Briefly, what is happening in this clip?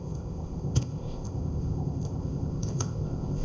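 Several scattered soft clicks of a computer keyboard and mouse while code is being edited, over a steady low hum.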